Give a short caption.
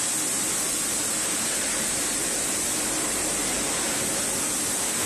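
Woodtech MB 1400 R4 rotary brush sanding machine running: an even, unbroken rushing noise from its spinning sanding brushes and motors, with a high hiss and a faint steady hum.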